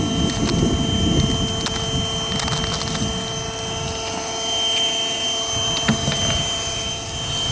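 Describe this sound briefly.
Bee vacuum motor running steadily with a constant high whine while its hose sucks honeybees off an exposed comb colony.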